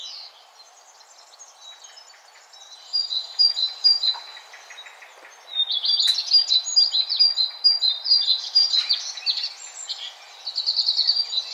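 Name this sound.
bird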